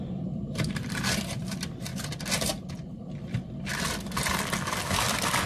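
Aluminium foil lining a roasting pan crinkling and rustling as hot turkey breasts are turned over on it with a fork, in two stretches of crackling, about half a second in and again from past the middle, the second longer.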